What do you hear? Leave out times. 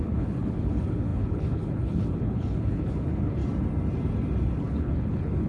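Airbus A320's IAE V2500 turbofan engines and the airflow over the fuselage, heard as a steady low roar inside the passenger cabin during the approach to landing.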